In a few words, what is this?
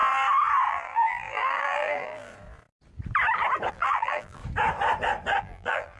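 dog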